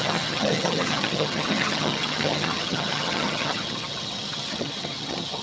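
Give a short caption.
Gray water gurgling and trickling down a corrugated RV sewer hose into a Camco Rhino portable tote tank.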